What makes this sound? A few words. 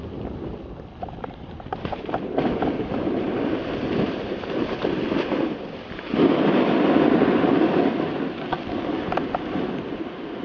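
skiing on snow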